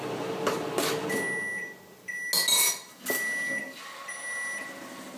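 Kitchenware clinking and knocking: a few light clicks, then a loud cluster of sharp clinks about two and a half seconds in and one more shortly after. A steady appliance hum stops about one and a half seconds in, and a thin high tone comes and goes.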